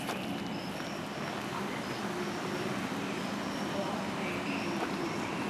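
Outdoor evening ambience: indistinct voices of a group over a steady background roar, with short high chirps repeating about once a second.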